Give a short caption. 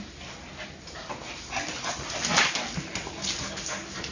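Two dogs, a Cavalier King Charles spaniel and a puppy, play-wrestling on a tile floor: claws clicking and scrabbling on the tiles.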